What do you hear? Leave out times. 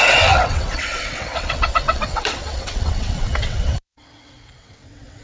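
Mallard ducks quacking and wings flapping as a flock takes off.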